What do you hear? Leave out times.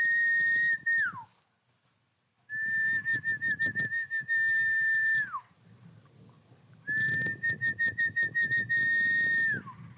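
Recorded snakehead-fish calling whistle played as an MP3 through a loudspeaker.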